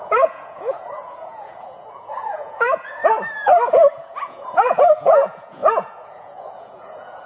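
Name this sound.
dog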